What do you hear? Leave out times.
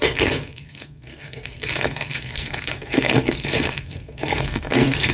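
Clear plastic wrap being torn and peeled off a box of cards, crinkling irregularly, with a few sharper crackles.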